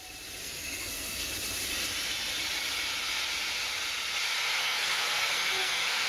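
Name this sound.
steam locomotive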